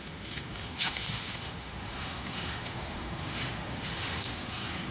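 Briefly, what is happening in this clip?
Crickets trilling in one steady, unbroken high-pitched tone at night, over rustling and a few sharp knocks from the moving camera.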